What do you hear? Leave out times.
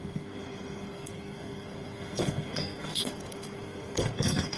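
Irregular sharp clicks and knocks from desoldering work on an amplifier circuit board: a spring-loaded desoldering pump snapping and tools tapping against the board, over a faint steady hum.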